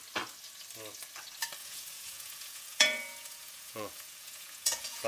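Chopped red onions and green chillies sizzling in oil in an enamelled cast-iron pot as they are stirred, with several knocks and scrapes against the pot. The loudest knock, about three seconds in, rings briefly.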